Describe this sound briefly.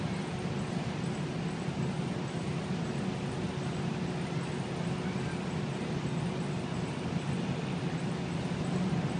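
Engines of a queue of classic Volkswagen buses idling and creeping forward, a steady low hum.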